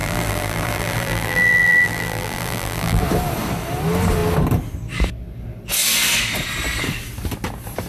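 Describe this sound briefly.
Power sunroof motor of a 2005 Nissan Armada running steadily as the glass panel slides.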